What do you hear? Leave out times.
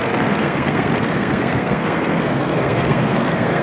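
Arctic Cat three-cylinder two-stroke snowmobile running steadily under way across lake ice, heard through heavy wind noise on the sled-mounted camera's microphone. A primary-clutch problem, which the owner diagnosed, had the engine over-revving on these passes.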